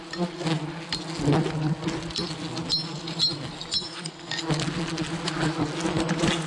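A swarm of wild honeybees buzzing steadily around their nest, with a handful of sharp clicks in the middle.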